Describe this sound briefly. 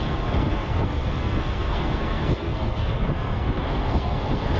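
Honda Super Cub C125's single-cylinder four-stroke engine running as the bike rides along, with wind buffeting the microphone.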